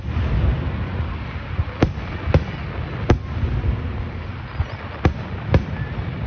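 Aerial firework shells bursting, about nine sharp booms at irregular intervals over a continuous low rumble.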